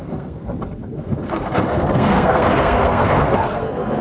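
Wind buffeting the microphone in a low rumble, getting louder in a gust through the middle.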